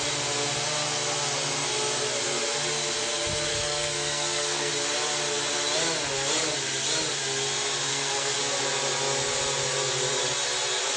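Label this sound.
drone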